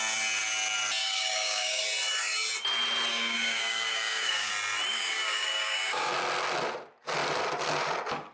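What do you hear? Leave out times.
Cordless angle grinder with a thin cutoff wheel cutting into a thin metal back plate: a steady high whine over gritty cutting noise.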